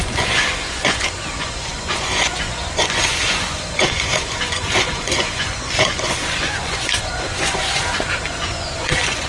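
A series of irregular light knocks and clicks, roughly one every half second to second, with one much louder sharp click near the end.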